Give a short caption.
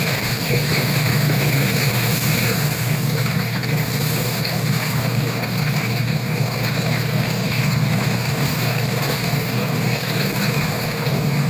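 Submersible sump pump running in a drum of water, churning and splashing as it circulates the water through PVC pipe back into the drum, with a steady electric hum underneath; the water is being mixed into sugar syrup for feeding bees.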